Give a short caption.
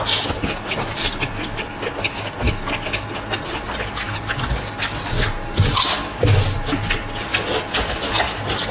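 Close-miked eating sounds: wet chewing and slurping of noodles and pasta, coming in irregular short bursts with a few sharp clicks.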